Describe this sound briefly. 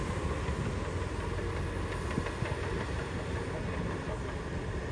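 Shantui DH17B2 crawler bulldozer's diesel engine running under load.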